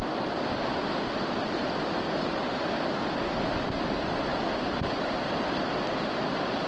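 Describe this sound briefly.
Whitewater rapid rushing steadily, with a few short low thumps scattered through it.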